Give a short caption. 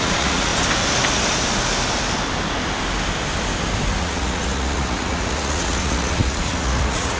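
City street traffic noise.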